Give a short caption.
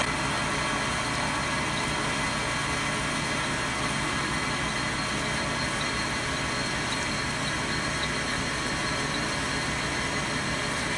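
Metal lathe running steadily, turning down metal bar stock with a cutting tool on the carriage.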